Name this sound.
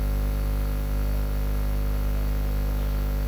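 electrical hum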